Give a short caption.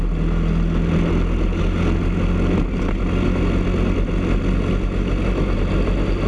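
Briggs & Stratton LO206 four-stroke single-cylinder kart engine running hard at racing speed, heard from the kart itself.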